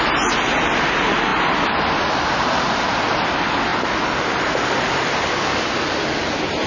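Steady hiss of rain falling, even and unbroken throughout.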